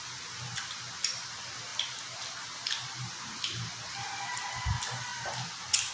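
Close-up eating sounds: scattered soft clicks and wet smacks of chewing and of fingers picking at pieces of grilled T-bone steak. The sharpest clicks come near the end.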